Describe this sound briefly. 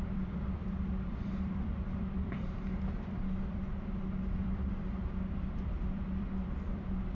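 Interior noise of a moving passenger train.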